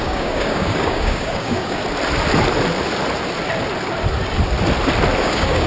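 Shallow, clear water lapping and splashing at close range, a steady hiss of moving water.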